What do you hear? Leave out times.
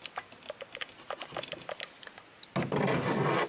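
Water trickling into a plastic tub of water.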